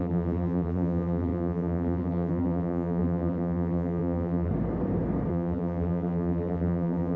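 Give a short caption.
Steady cabin noise of an Airbus A320neo airliner in flight: an even, low-pitched rush of engines and airflow heard from inside the passenger cabin.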